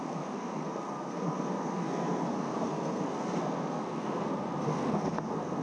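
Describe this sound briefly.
Sea surf breaking and washing over a wave-swept rock shelf, a steady rushing, with wind on the microphone.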